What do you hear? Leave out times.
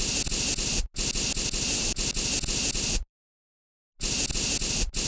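Aerosol spray can hissing in five sprays that start and stop abruptly.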